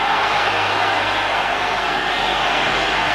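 Stadium crowd cheering after a football goal, a steady wash of noise with no break in it.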